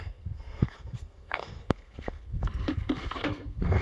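Footsteps on dry field soil: irregular soft crunches and clicks as someone walks along the crop rows.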